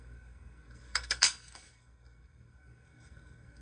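Handheld craft paper punch (a small bloom punch) snapping down through stamped cardstock: a quick run of sharp clicks a little over a second in, over a low steady hum.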